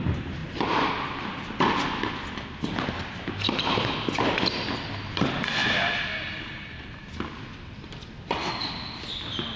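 Tennis balls struck by rackets and bouncing on a hard court during a doubles rally: a string of sharp pops, roughly one a second, with a gap near the end, echoing in the large hall.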